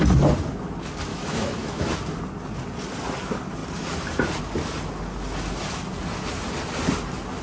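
Rustling and handling of a textile motorcycle riding jacket, with a low thump about half a second in and a couple of sharp knocks later.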